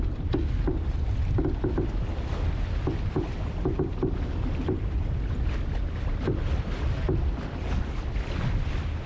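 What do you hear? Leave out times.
Wind buffeting the microphone with a heavy low rumble, over water rushing and splashing along the hull of a sailboat under way.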